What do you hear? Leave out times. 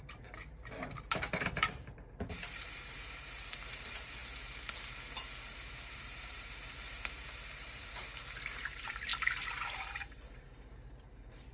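Chopped vegetables scraped off a board into a saucepan of hot oil with a few clatters.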